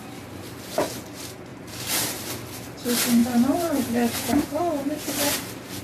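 Plastic wrapping rustling as a round MDF wall niche is pulled out of it by hand, in two swishes, with a sharp click about a second in and a knock near the middle. A voice speaks briefly in between.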